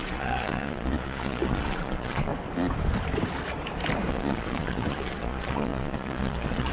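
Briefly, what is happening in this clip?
Seawater slapping and splashing against the hull of an inflatable rowing dinghy in a light swell, with irregular short splashes from the oars. Wind buffets the microphone underneath.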